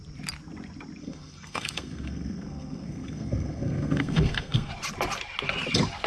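Knocks, scrapes and light splashes of a small fishing skiff pushing in among mangrove branches. The knocks come more often and louder in the second half.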